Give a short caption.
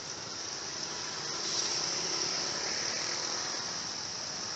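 A large flock of edible-nest swiftlets twittering overhead: a dense, steady, high-pitched chirping chorus.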